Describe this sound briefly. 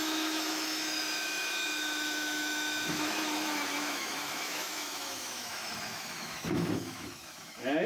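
Corded electric drill running steadily with a whine while its bit bores a hole through the wall of an inch-and-a-half PVC pipe.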